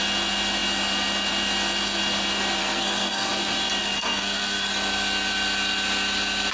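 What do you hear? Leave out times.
Metal lathe running steadily with a steady multi-tone whine from its motor and gears, its chuck spinning a threaded rod as the rod's end is machined to take a motor shaft, with a few faint clicks.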